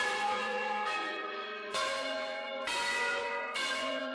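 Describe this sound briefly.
Several church bells swung by hand-pulled ropes, clanging in a continuous, loud peal.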